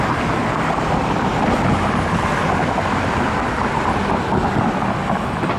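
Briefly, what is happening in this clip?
Road traffic passing through an intersection: cars driving by, the engine and tyre noise swelling and fading as each one passes.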